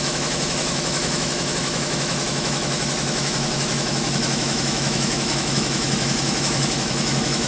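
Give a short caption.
Wonyo WY1201CM single-head, 12-needle embroidery machine running and stitching, a steady mechanical sound made of fast, even needle strokes.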